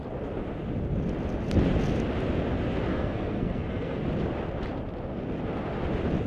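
Wind rushing over the camera's microphone during a fast ski run through deep powder snow. It gets louder about one and a half seconds in and eases off near the end.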